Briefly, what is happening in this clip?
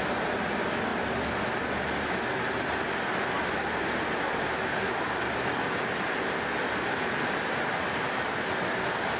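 KiHa 48 diesel railcar standing at the platform with its engine running, a loud, steady, unchanging engine noise.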